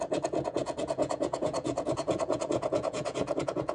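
A coin-like token scraping the latex coating off a scratch-off lottery ticket in rapid back-and-forth strokes, about ten a second, stopping abruptly near the end.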